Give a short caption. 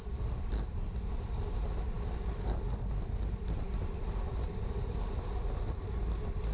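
Wind buffeting a bicycle-mounted GoPro's microphone at racing speed: a loud, steady low rumble, with scattered clicks and rattles from the bike running through it.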